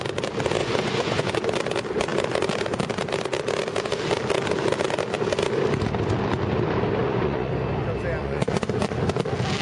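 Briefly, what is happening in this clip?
Aerial fireworks shells bursting in rapid succession, a dense, continuous run of bangs and crackles with no real pause.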